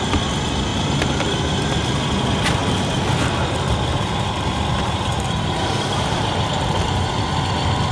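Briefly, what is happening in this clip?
Radio-controlled model semi-truck driving slowly, its engine-sound module giving a steady diesel-truck engine rumble, with a steady high tone and a few faint clicks over it.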